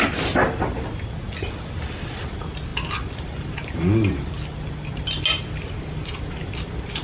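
Spoons clinking and scraping against plates while people eat, a few scattered light clinks with one sharper clink about five seconds in.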